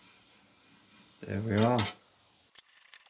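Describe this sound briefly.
A thread tap being turned with a ring spanner through the paint-clogged derailleur hanger thread of a freshly painted steel bike frame, cleaning the paint out: scattered sharp metallic clicks of the spanner and tap.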